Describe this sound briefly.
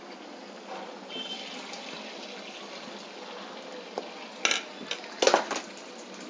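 Banana appams deep-frying in hot oil, a steady bubbling sizzle.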